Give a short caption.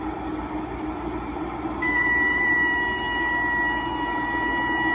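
Robinson R22 helicopter cabin noise, engine and rotor running steadily.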